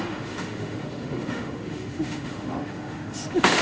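A loaded shopping cart being jostled: a knock at the start, then a short, loud rattle of the cart and its packaged groceries about three and a half seconds in.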